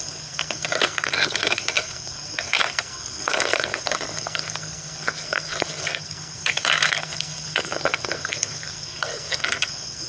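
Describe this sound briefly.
Boiled snail shells knocking and clattering against a metal slotted ladle and wok as they are scooped out of the boiling broth.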